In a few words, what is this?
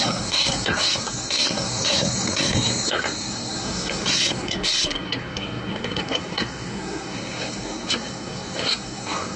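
ratchet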